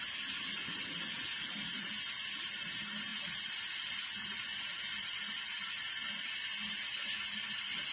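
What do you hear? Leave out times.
A tap running steadily, the stream splashing over a brass photoetch fret held in gloved fingers as Brasso residue is rinsed off it.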